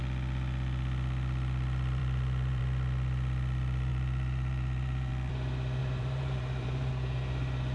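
Volvo Penta inboard diesel running steadily, fed from a jerry can after stalling on water in its fuel filter. Its tone changes about five seconds in.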